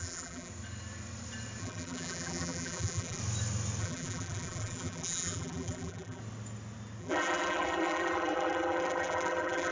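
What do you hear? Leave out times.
CSX freight train passing: the diesel locomotives' engines rumble by and fade.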